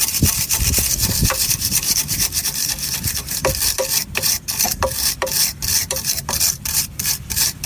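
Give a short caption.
Quick back-and-forth scrubbing on the rusty threaded stud of an anti-roll bar link, cleaning the threads: a fast, uneven rasping with occasional sharp clicks.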